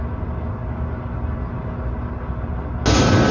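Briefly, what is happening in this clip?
A steady low rumble of room or city background noise.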